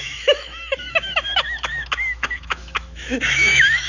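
People laughing in quick bursts, then a long, high-pitched wavering laugh in the second half.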